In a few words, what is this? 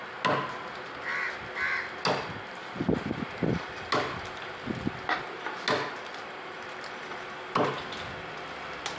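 chopping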